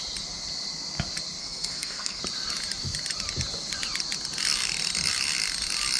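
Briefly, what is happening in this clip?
Crickets and other insects chirring steadily and faintly, with a few soft knocks in between.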